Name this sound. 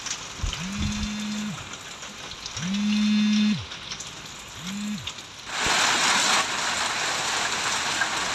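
hailstorm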